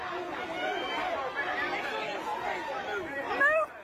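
A crowd of many people talking and calling out over one another, no single voice clear, with one louder voice near the end.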